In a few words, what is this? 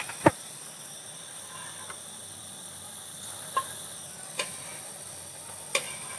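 spoon and pan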